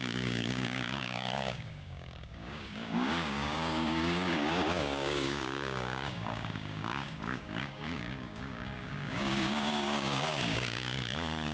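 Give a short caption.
Motocross bike engine revving hard on a sand track, its pitch climbing and falling in several loud surges as the rider opens and closes the throttle through the corners.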